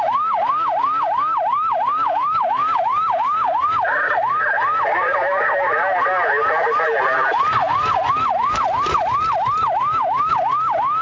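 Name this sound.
police siren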